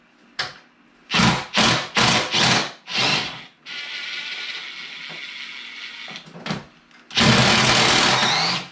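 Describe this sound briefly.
Cordless drill-driver with an 11 mm socket running bolts out of a snowmobile's rear bumper.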